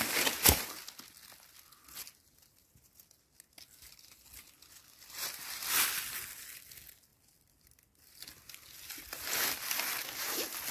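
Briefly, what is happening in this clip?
Dry fallen leaves and twigs rustling and crunching as someone moves through forest leaf litter.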